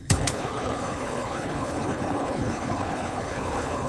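Handheld gas torch being lit: a sharp igniter click about a third of a second in and a second click just after, then its flame hissing steadily.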